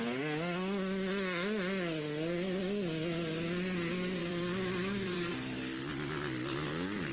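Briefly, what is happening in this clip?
Enduro motorcycle engines running.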